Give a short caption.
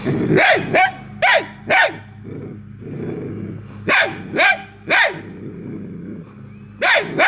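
A dachshund barking repeatedly at a squirrel caught in a wire live trap: sharp barks in quick clusters of two or three, about fourteen in all, with short pauses between clusters.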